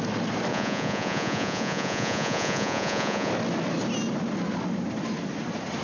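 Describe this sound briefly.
Train of a Vekoma suspended looping coaster running over its steel track: a loud, steady rumble of wheels on the rails.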